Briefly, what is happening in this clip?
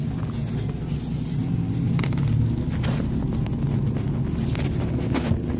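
Inside a moving city bus: the engine drones steadily under road noise, with scattered clicks and rattles from the bus body.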